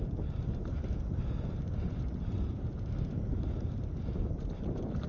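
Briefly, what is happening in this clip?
Wind rushing over the action-camera microphone, mixed with tyre noise and the rattle of a Nukeproof Mega 275 enduro mountain bike descending a dirt trail at speed, with scattered knocks from the bike.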